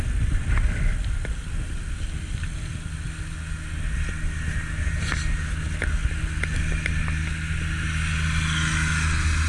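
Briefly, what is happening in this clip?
Wind and road rumble on a cyclist's camera microphone while riding.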